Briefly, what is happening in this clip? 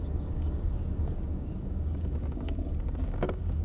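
Car driving, heard from inside the cabin: a steady low rumble of engine and road noise.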